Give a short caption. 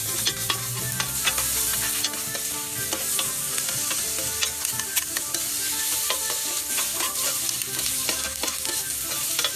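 Squid and shrimp sizzling on a flat griddle while a metal spatula scrapes and taps across it, stirring them together with chili paste. The frying hiss is steady, broken by frequent sharp clicks of the spatula.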